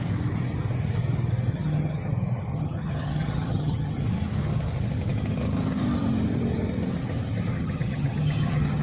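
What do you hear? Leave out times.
Busy street traffic: motorcycles and cars running past in a steady, loud mix.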